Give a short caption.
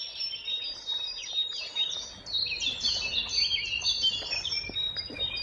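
Songbirds singing busily, a fast, overlapping jumble of high chirps and short whistles that runs on without a break, over faint low outdoor rumble.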